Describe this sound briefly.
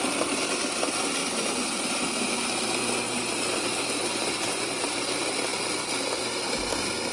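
Electric burr coffee grinder (Rancilio, doser type) running steadily as it grinds coffee beans: a motor hum with an even grinding noise that slowly gets quieter.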